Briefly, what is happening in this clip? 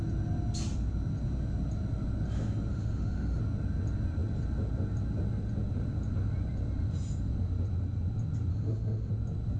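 Regional train running along the line, heard from the driver's cab: a steady low rumble of wheels on rail with a faint whine that drifts slowly in pitch.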